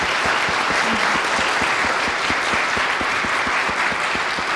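A congregation applauding: many people clapping steadily.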